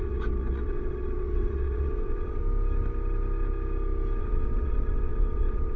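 Electric motor and propeller of an E-flite Apprentice RC trainer plane whining steadily, heard from a camera riding on the plane, its pitch edging up slightly about two seconds in. Wind rumbles over the microphone underneath.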